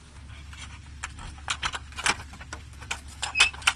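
Keys jangling and clicking against a brass deadbolt lock as a key is put into it: a run of sharp metallic clicks and clinks from about a second in, loudest near the end, over a low steady hum.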